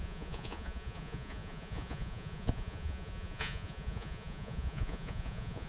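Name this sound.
keyboard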